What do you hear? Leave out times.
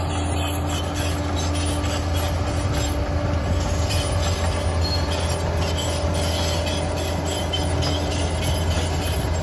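Liebherr PR 746 crawler dozer's diesel engine running steadily under load as it pushes earth with its blade, with the clank and squeal of its steel tracks, growing gradually louder as it nears.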